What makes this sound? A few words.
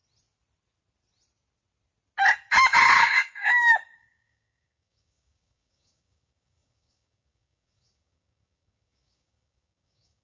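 rooster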